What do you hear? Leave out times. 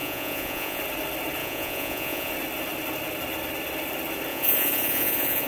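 A power saw runs steadily.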